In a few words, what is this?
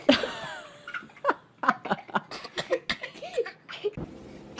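child laughter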